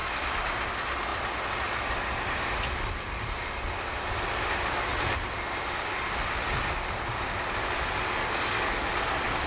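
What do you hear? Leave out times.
Valtra tractor's diesel engine running steadily under load, pulling a five-furrow reversible plough.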